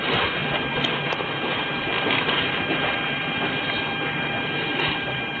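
Police body-camera audio: a steady hiss with rustling and a few faint ticks as the wearer walks through the house.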